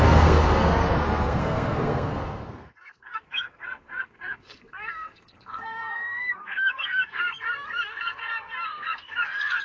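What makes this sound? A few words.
bird flock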